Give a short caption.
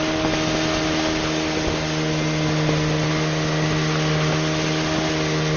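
Motorboat engine running at a steady speed, one constant hum, under a broad rush of wind and water.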